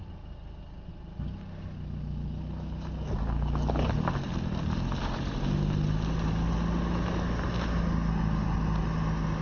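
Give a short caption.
Audi A3 8V 2.0 TDI four-cylinder diesel with a Stage 1 tune and sport exhaust, heard at the twin tailpipes.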